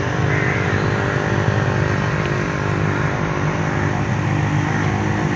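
A steady engine drone runs throughout, with a couple of short chirps about half a second in.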